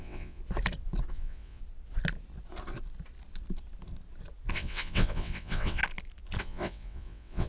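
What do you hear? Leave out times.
Clear, glossy slime studded with small beads being squeezed and pressed by hand in its tub, making sticky clicks and crackling pops.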